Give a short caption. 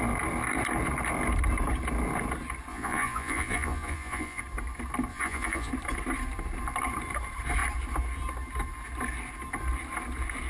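Wind buffeting the microphone aboard a sailboat under way, a steady low rumble.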